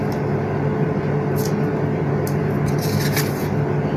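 A plastic dough scraper cutting rolled honey-cake dough around the rim of a glass pot lid: a few faint scrapes and clicks, the most distinct about three and a half seconds in, over a steady low hum.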